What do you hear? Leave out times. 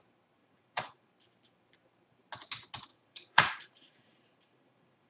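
Typing on a computer keyboard: quick runs of keystrokes with short pauses.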